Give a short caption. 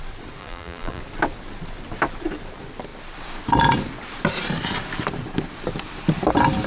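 Large kitchen knife cutting peeled potatoes on a wooden board: a run of sharp, irregular chops, quick clusters with pauses between.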